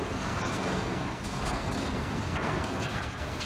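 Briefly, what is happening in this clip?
A large passenger ferry's bow strikes and drags along a steel container gantry crane, a loud, continuous rumbling crash with several heavier impacts as the crane buckles and collapses.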